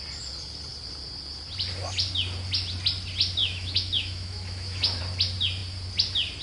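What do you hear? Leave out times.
A steady high insect drone.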